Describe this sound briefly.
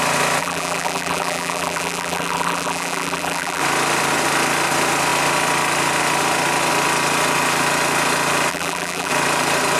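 Honda single-cylinder engine of a Rol-Air gas air compressor running steadily at an even speed, driving the compressor pump. The unit is repaired from a no-start and in working order.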